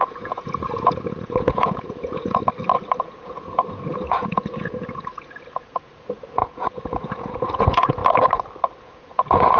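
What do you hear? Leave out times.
Underwater sound heard through a camera's waterproof housing: water sloshing in the swell, with many sharp clicks and crackles.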